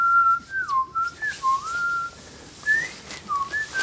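A person whistling a short tune: one clear note that holds, dips and slides up and down in several short phrases.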